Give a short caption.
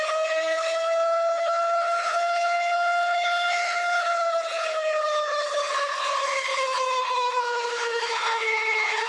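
Rotating outdoor warning siren sounding a tornado drill.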